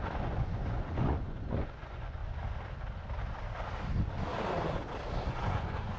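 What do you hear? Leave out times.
Wind buffeting an action camera's microphone during a downhill ski run, a steady low rumble.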